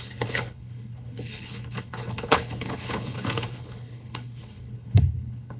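Pages of a picture book being turned and flipped, paper rustling and crinkling in short irregular bursts, with a single sharper knock near the end.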